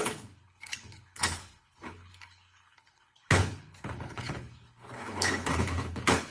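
Metal knocks and clunks from hand tools and transmission parts being worked on a bench: several separate hits, then a longer, louder run of clattering about four and a half seconds in.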